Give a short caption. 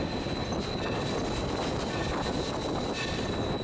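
Steam locomotive whistle sounding for a road crossing.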